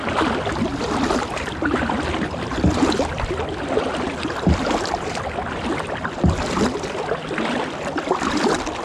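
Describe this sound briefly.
Kayak paddling on calm water: the paddle blades dipping, splashing and dripping in a steady rhythm of strokes, with a few dull knocks scattered through.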